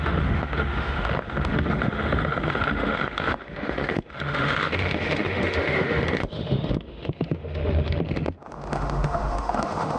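Waterfall's rushing water, a steady noisy roar, with wind buffeting the microphone. It breaks off abruptly several times.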